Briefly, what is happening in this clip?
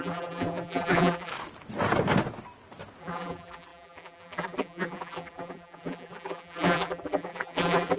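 Plastic toolboxes being handled and packed into a wooden crate: irregular clunks, knocks and scraping as the cases are set down and pushed against the wooden frame.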